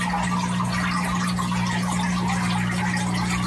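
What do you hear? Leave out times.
Water running from a hose into a partly filled 125-gallon aquarium as it is refilled, a steady stream with no pauses, over a steady low hum.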